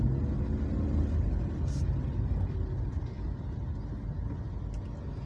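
Steady low rumble of engines and road noise in slow, crowded street traffic of cars and motorcycles, with faint shifting engine tones.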